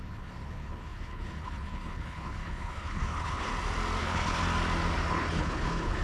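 Street traffic, with a motor scooter passing close by; the sound swells to its loudest about four and a half seconds in and then eases, over a steady low rumble.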